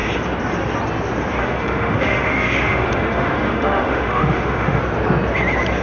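City street ambience: a steady wash of traffic noise with the voices of passers-by talking.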